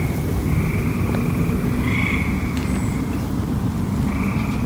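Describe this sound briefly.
Frogs calling.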